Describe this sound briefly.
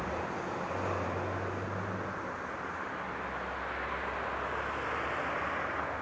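Helicopter flying over.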